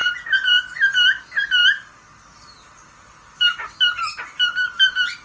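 Cockatiel singing: a quick run of about eight short, chirpy whistled notes lasting a little over two seconds, then a pause, then a second run of similar notes about three and a half seconds in.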